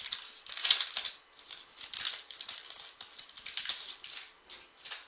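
Foil trading-card pack wrapper being torn open and crinkled by hand: a series of short crackling rustles about a second apart, dying away near the end.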